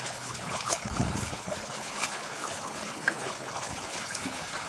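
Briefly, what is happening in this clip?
Small sea waves lapping and washing against shore rocks.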